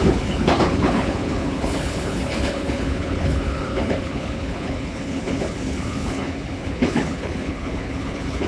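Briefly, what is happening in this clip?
Hankyu 6000-series electric train heard from inside the car by the doors, running with a steady rumble and a faint whine that slowly falls in pitch.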